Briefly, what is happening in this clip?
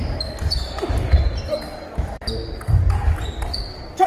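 Table tennis rallies in a large, echoing sports hall: plastic balls clicking off rackets and the table in quick, irregular strokes, with play at several tables at once and a hall full of voices behind.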